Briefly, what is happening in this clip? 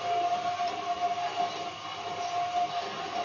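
Wood lathe running while a chisel cuts into the spinning wooden workpiece, peeling off shavings: a steady high whine that swells and fades over the hiss of the cut.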